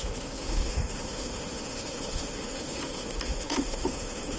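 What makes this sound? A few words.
honeybees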